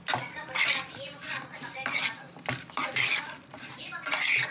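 Raw chicken pieces being mixed by hand with spice marinade in a steel pot, with irregular scrapes and knocks against the pot.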